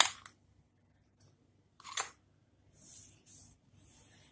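Steel spoon knocking and scraping against glass bowls while gram flour is spooned in: a few light clinks, the sharpest just after the start and another about two seconds in, then soft brushing sounds.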